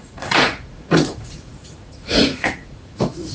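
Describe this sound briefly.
A series of short scrapes, taps and knocks as a sheet of cardboard, a pen and a utility knife are handled on a wooden table.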